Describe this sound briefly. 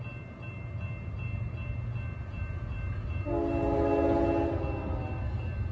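Approaching BNSF freight train with several diesel locomotives, their rumble growing steadily louder, sounding its horn for the grade crossing.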